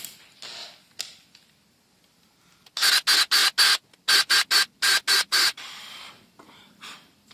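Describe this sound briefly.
Screws and driver bits clicking and clinking as they are handled.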